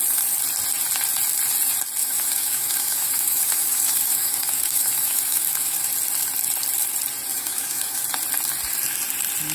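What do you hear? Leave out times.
Sliced onions sizzling in hot oil in a stone-coated nonstick pan.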